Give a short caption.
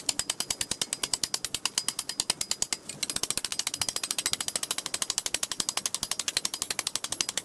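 Rapid, evenly spaced mechanical clicking like a ratchet.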